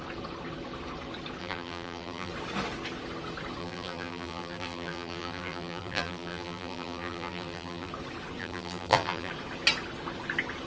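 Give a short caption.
Egg rolls deep-frying in hot vegetable oil: a steady bubbling sizzle. A few sharp clicks stand out.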